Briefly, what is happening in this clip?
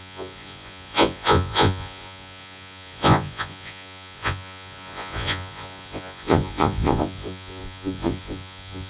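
Hand chisel scraping and paring a hewn log's surface along the edge of a trim board, cutting the log back so the trim sits flat.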